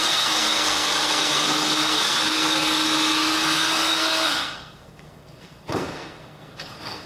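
Cordless drill driving a screw into the maple wood of an Adirondack chair's arm, running steadily for about five seconds and then stopping suddenly. A single sharp knock follows about a second later.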